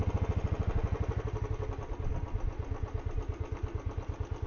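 Royal Enfield motorcycle engine running at low revs with an even, pulsing beat.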